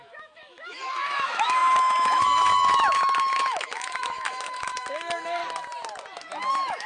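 Spectators cheering and yelling after a hit, starting about half a second in, with one long held shout over the crowd; loudest for the next few seconds, then dropping to a lower level of shouting.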